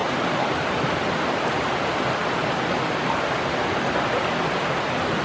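A steady, even rushing hiss with no distinct events.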